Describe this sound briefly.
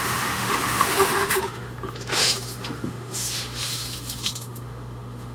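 A tap running into a sink in several spurts, stopping and starting, as a makeup sponge (beauty blender) is wetted under it.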